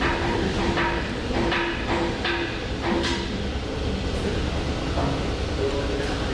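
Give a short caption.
Steady mechanical noise from a running refrigeration chiller, its condenser fan and compressor.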